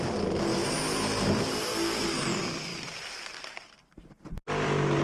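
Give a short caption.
Corded reciprocating saw (Sawzall) cutting through the metal of an air conditioner unit in three loud runs. The motor whine rises each time the trigger is pulled and falls as it is let go, over the rattle of the blade chattering in the metal.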